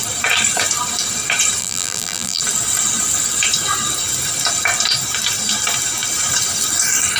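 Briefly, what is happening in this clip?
Hot oil sizzling with irregular small pops and crackles as dry red chillies, curry leaves and tempering spices fry in it: a tadka (popu) being cooked.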